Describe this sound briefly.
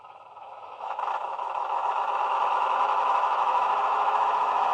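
Class 121 diesel railcar engine sound from a DCC sound decoder, played through the model's small speaker: the engine runs steadily.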